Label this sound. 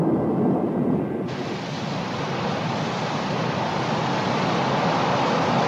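waterfall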